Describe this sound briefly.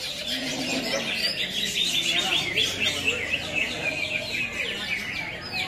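Many caged green leafbirds (cucak hijau) singing at once: a dense, unbroken stream of fast, high chirps and trills.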